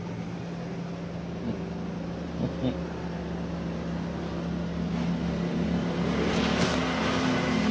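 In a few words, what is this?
vehicle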